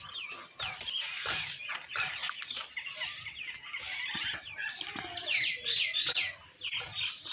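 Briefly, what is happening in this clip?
Mynas and sparrows calling together in a chorus of many short overlapping chirps, harsh chatter and quick rising-and-falling whistles, with no break.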